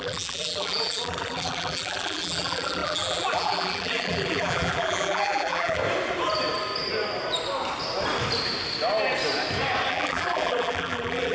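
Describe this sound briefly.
Basketball bouncing on a hardwood gym floor during a pickup game, with players' voices calling out indistinctly, echoing in a large gymnasium.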